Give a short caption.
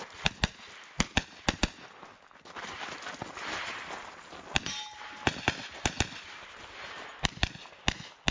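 Rapid gunfire in a practical shooting stage: sharp shots in quick pairs and clusters, with short pauses as the shooter moves between positions. Two short ringing tones stand out among the shots.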